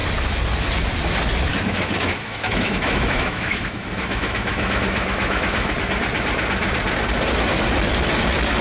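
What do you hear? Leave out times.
Heavy industrial shredder running.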